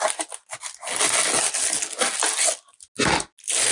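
Packaging being opened by hand: a small cardboard box torn and rustled open and a clear plastic bag crinkling, in a run of short scratchy bursts with a sharp crackle about three seconds in.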